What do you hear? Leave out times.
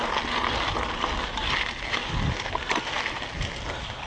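Mountain bike ridden down a dirt singletrack: tyres rolling over dirt and rock, the bike rattling, and wind rumbling on the camera microphone.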